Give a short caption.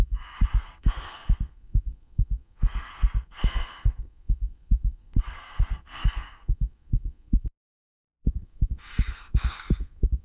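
Fast heartbeat thumping steadily over a faint low hum.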